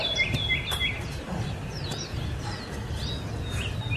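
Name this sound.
birds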